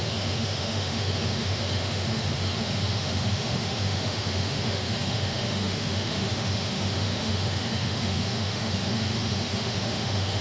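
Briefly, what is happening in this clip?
Voumard 110 CNC T internal grinding machine running.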